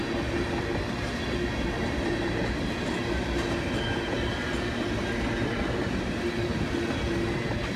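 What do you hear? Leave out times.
Long freight train of empty ethanol tank cars rolling past: a steady rumble and clatter of steel wheels on the rails, unbroken throughout.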